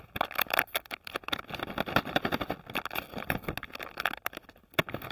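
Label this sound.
candy wrapper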